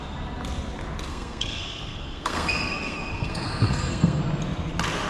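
Court shoes squeaking in short high chirps on a wooden sports-hall floor, bunched in the middle, with a few sharp knocks of badminton play and the hall's echo.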